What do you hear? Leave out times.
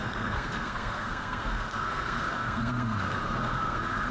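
A vehicle being driven: steady engine and road noise.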